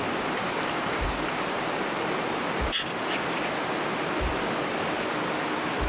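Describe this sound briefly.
Steady rushing of river water.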